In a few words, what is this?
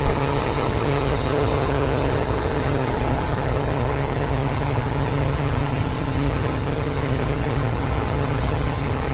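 truck engine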